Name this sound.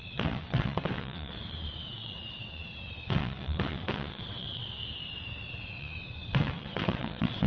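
fireworks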